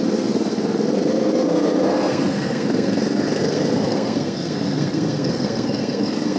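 A steady, low, rasping drone with a fainter high hiss above it, loudest about one and a half seconds in.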